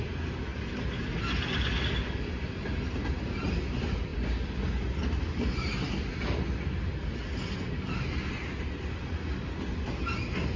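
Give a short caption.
Empty coal hopper cars of a Norfolk Southern train rolling past: a steady, loud rumble of steel wheels on rail with clickety-clack over the rail joints and short, high wheel squeals now and then.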